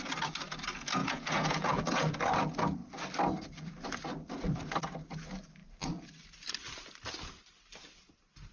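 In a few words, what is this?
metal pipe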